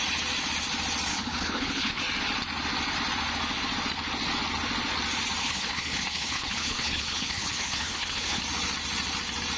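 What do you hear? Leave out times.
A homemade table circular saw, belt-driven by a single-cylinder stationary diesel engine, ripping teak lengthwise. The engine runs with a steady beat under the blade's cutting noise, which grows and eases as the planks are fed through.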